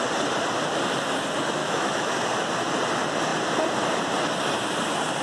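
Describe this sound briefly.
Small waterfall cascading over smooth rock slabs into a stream: a loud, steady rush of water.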